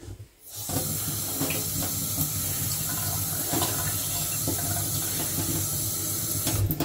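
Kitchen tap running into a stainless steel sink: a steady rush of water that is turned on about a second in and shut off abruptly near the end.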